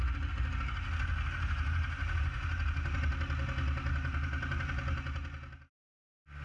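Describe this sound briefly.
Ducati 900 SS air-cooled L-twin engine running under way, heard from on the bike.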